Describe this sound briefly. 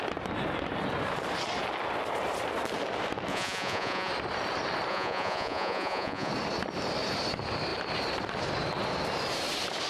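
A dense fireworks barrage: bangs and crackling pile on one another without a break.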